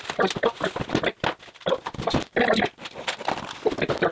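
Parts and packaging being handled while unpacking a cardboard box: irregular rustling and knocking, with one sharp knock about a second in.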